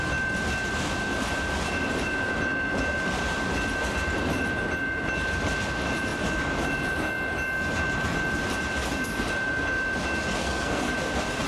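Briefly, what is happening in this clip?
Autorack freight cars of a long train rolling past close by: steady wheel and rail noise, with a steady high whine running throughout.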